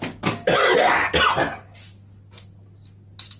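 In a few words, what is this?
cough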